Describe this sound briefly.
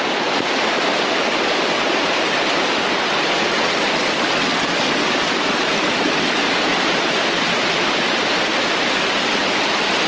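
Uracher Wasserfall in high flow: a steady, unbroken rush of falling and running water.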